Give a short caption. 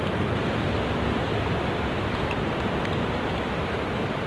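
Steady rush of ocean surf breaking on rocks, mixed with wind on the microphone.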